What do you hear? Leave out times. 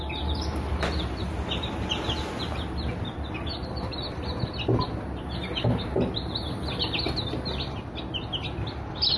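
A brood of newly hatched Aseel chicks peeping continuously, many short high chirps overlapping. A few sharp knocks stand out.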